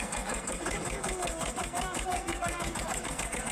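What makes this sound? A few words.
tractor engine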